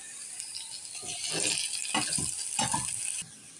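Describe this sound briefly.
Sliced onions sizzling gently in oil in a small stainless-steel saucepan, being sweated rather than browned.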